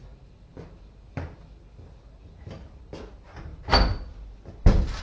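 Light footsteps on a tiled floor, then a wooden interior door being unlatched and swung open. This gives a sharp latch click with a brief metallic ring, and about a second later a louder knock with a short rattle.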